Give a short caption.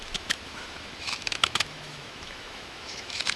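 Hook knife scooping wood from the bowl of a carved wooden ladle.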